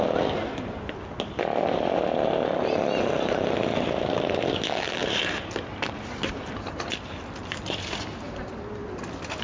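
A loud, steady motor noise that cuts out for about a second near the start, comes back abruptly and stops about halfway through, followed by scattered light clicks.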